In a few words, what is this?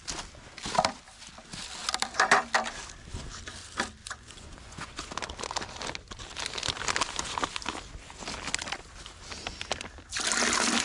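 pouring liquid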